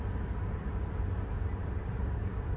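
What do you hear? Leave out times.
Road and engine noise inside a car cabin at highway speed: a steady low rumble.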